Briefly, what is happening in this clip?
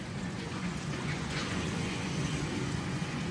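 Charcoal grill crackling and hissing under skewered fish, over a steady low rumble of traffic.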